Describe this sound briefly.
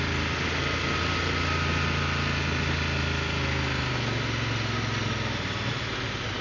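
Adventure motorcycle engine running at low speed on a gravel road, over a steady rush of wind and tyre noise.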